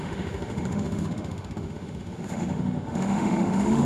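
Engines of passing vehicles: a motorcycle going by close, then an AC Cobra-style roadster rolling in slowly. The engine rises in pitch and grows loudest near the end.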